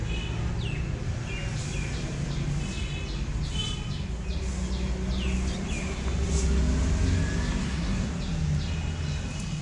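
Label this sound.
cat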